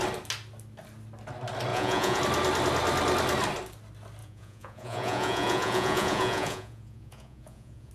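Singer electric sewing machine stitching a lace closure onto a wig cap in short runs: one run stops just under half a second in, then two runs of about two seconds each follow. In each run the motor speeds up and then slows.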